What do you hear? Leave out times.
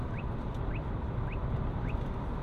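Steady road and tyre noise of a car driving on a wet freeway, heard from inside the cabin.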